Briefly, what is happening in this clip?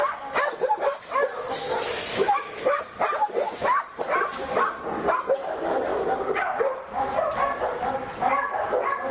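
Many kennelled dogs barking, yipping and whining together without letup.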